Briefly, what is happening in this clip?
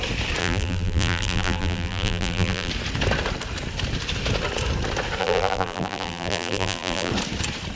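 Mountain bike riding down a dirt singletrack: tyres rolling over dirt and leaves, with frequent clicks, knocks and rattles from the bike over bumps.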